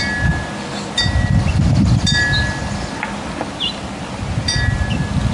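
Wind chime ringing in the breeze, four clusters of clear tones a second or so apart, with gusty wind rumbling on the microphone.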